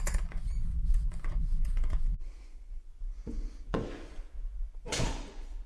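Rod and piston of a Case 1845C skid steer hydraulic cylinder being slid out of the steel barrel after the gland is unscrewed: a few metal clunks in the second half, then a longer scraping slide near the end.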